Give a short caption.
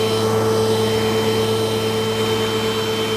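Upright bagless vacuum cleaner running: its motor whine comes up to a steady pitch and holds.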